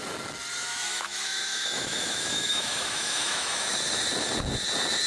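Zipline trolley pulleys running along the steel cable: a whine that climbs slowly in pitch and grows louder as the rider gathers speed. A heavy rumble of wind on the microphone comes about four and a half seconds in.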